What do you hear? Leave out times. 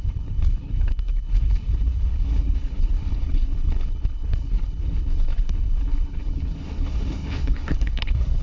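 Storm-force wind of about 45 to 55 knots buffeting a stern-mounted GoPro's microphone as a loud, constant low rumble, mixed with waves rushing and breaking along a sailing yacht's hull.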